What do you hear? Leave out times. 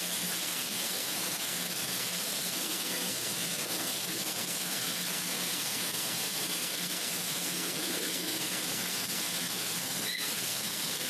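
Shower head spraying water steadily, a continuous hiss of falling spray on tile.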